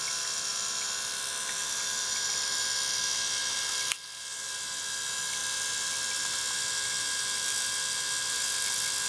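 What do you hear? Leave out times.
Small liquid-circulation pump running steadily, a machine whine of many steady tones over a hiss.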